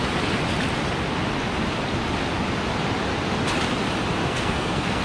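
Steady rush of surf washing over the shallows, with wind buffeting the microphone.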